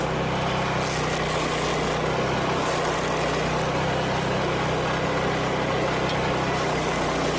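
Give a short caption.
Power King stump grinder running while grinding an ash stump.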